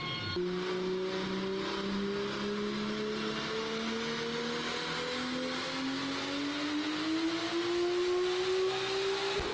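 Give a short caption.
Turbocharged VR engine of a Mk2 VW Golf making two full-throttle pulls on a chassis dyno at about 1 bar of boost, its pitch climbing steadily through the revs each time.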